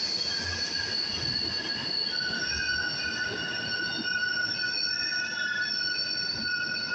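New York City subway train running on steel rails, its wheels squealing in several high-pitched steady tones at once, some dropping out and new ones joining, over the rumble of the cars.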